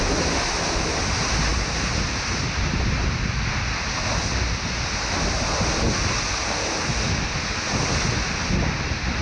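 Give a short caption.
Steady roar of Seljalandsfoss waterfall close by, its water crashing into the plunge pool, with gusts of wind and spray buffeting the microphone.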